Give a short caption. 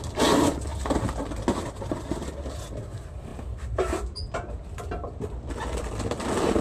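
Plastic food packets rustling and crinkling as they are handled and stacked into cardboard shelf boxes, with irregular knocks.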